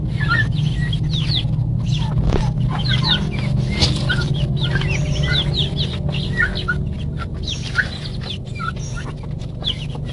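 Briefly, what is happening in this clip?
Native chickens with many chicks, the chicks peeping in a steady scatter of short high cheeps.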